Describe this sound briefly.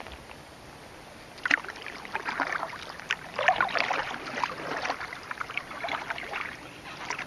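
Kayak paddle strokes in calm water.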